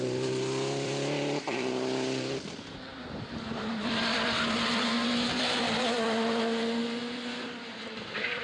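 Rally car engines at full throttle on a tarmac stage. A Citroën DS3 pulls away, its engine note climbing and breaking twice in quick upshifts. After a sudden change a Peugeot 207 S2000 runs hard past and away, its note dropping and then climbing again near the end.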